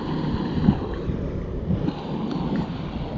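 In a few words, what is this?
RC boat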